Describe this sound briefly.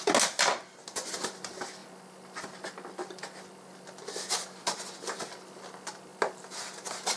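Handling noises from assembling a foam model plane: scattered light clicks, knocks and rubbing as carbon rods are fitted through the fuselage's wooden wing mount and parts are handled on a wooden tabletop.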